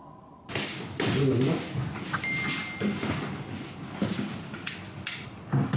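Sharp knocks and clatters in quick, irregular succession, starting suddenly about half a second in, with a brief thin high tone around the middle.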